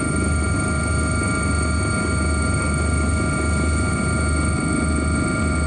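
Helicopter in flight heard from inside the cabin: a loud, steady drone of engine and rotor, with several high, steady whining tones over a low, pulsing throb.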